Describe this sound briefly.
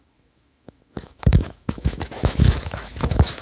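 Handling noise of a phone being moved about close against a wooden surface.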